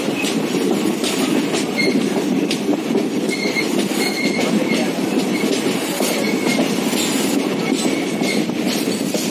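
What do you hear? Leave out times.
Passenger train running on the rails, heard from an open coach doorway: a steady rumble with rapid wheel clicks, broken by repeated short, high squeals from the wheels as the train rounds a curve.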